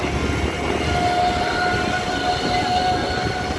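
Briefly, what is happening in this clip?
Steady road noise of a moving scooter: engine and tyre drone with a low wind rumble on the microphone.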